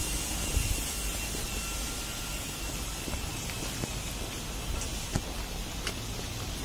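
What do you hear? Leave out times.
Outdoor background noise with faint, irregular footsteps on a paved path.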